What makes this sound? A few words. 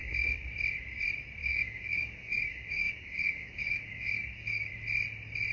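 cricket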